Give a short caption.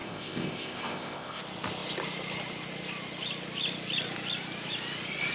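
JR Forza 450 electric RC helicopter spooling up on the ground.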